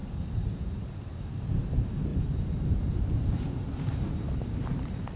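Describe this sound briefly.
Wind buffeting the microphone outdoors.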